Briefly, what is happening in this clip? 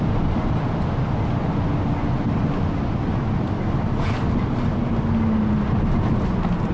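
Inside a city bus at highway speed: a steady run of diesel engine and tyre noise.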